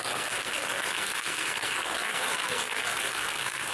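Light applause from a church congregation, with scattered voices calling out in the background.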